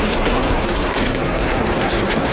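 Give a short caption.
Steady rain falling: a dense, even hiss of many small drop ticks.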